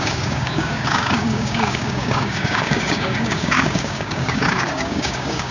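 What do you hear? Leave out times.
Hoofbeats of a horse cantering on turf, a run of soft, uneven thuds as it goes round a show-jumping course and over a fence.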